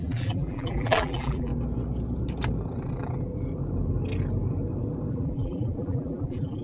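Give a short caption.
Inside a moving car: a steady low rumble of road and engine noise, with a few scattered clicks and taps.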